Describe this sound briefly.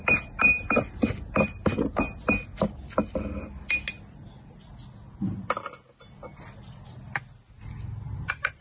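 Pestle pounding garlic and red chillies in a stone mortar.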